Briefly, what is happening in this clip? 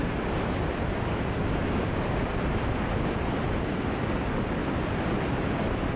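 Wind rushing over the microphone of a camera on a moving motorbike, a steady even hiss with no clear engine note.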